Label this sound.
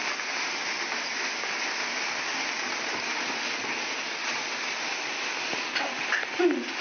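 sparkler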